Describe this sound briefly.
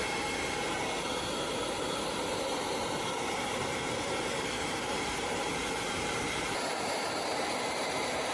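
Hand-held hair dryer switched on and blowing steadily, with a faint high whine, drying a wet kitten after its bath.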